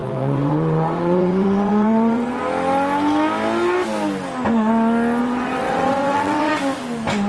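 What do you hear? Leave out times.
Straight-piped Nissan Skyline R34 straight-six, heard from inside the cabin, accelerating hard through the gears.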